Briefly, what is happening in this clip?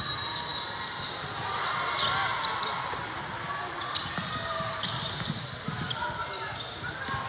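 Basketball being dribbled on a hardwood gym court amid live game play, with short high squeaks of sneakers and players and spectators calling out throughout.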